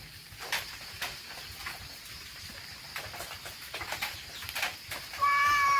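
A tabby cat gives one loud meow near the end, lasting under a second, holding its pitch and then dropping. Before it there are only faint scattered clicks.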